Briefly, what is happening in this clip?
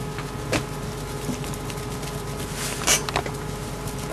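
Kittens' paws patting and scuffling on a quilted bed cover as they play with a feather toy.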